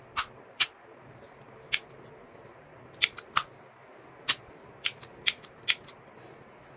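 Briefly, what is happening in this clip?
About a dozen sharp, irregularly spaced metallic clicks from a metal torch lighter being worked by hand, as its flip-up lid and fittings snap open and shut.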